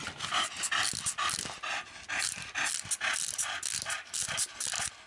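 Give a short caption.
Wind-up toy's clockwork mechanism clicking rapidly and irregularly, held close to the microphone, mixed with sounds from the dog.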